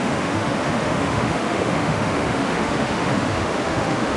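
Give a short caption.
Creek water cascading in whitewater over rock ledges: a steady rush of falling water.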